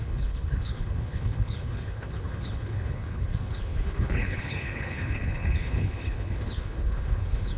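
Outdoor ambience: a steady low rumble like wind on the microphone, with faint, short high chirps repeating every half second or so. About halfway through, a held high-pitched call lasts a couple of seconds.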